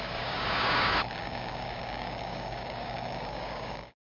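A steady rushing noise that swells over the first second. Its hiss then cuts off abruptly, leaving a duller, lower rush.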